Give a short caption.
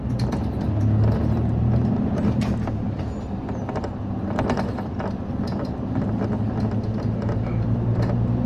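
Inside a Nissan Diesel Space Runner city bus on the move: the diesel engine's steady hum, with the cabin's fittings creaking and rattling in short clicks.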